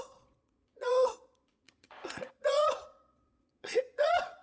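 A man's wordless excited vocal cries: about five short, high-pitched yelps and gasps, each bending up and down in pitch.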